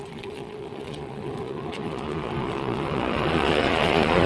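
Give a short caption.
Outdoor noise with a faint steady hum.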